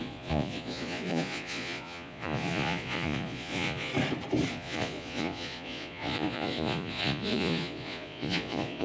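Cloth rubbing and wiping over the plastic top and lid of a top-loading washing machine, with scattered light knocks and taps.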